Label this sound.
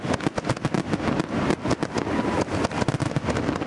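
fireworks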